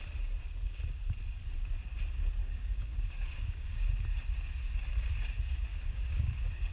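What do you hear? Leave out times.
Wind buffeting the microphone of a pole-mounted action camera in a steady low rumble, over the hiss of a snowboard sliding on packed snow.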